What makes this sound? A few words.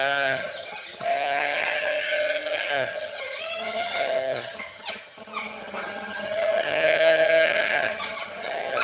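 gaur calf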